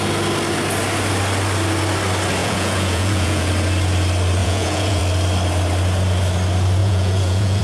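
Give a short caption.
Heavy truck's diesel engine running close by as it passes, a steady deep drone over road and traffic noise.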